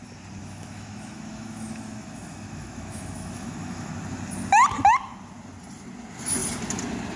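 Ambulance approaching and driving past, its engine rumble growing louder, with two quick rising siren chirps about four and a half seconds in. A swell of road noise comes as it passes near the end.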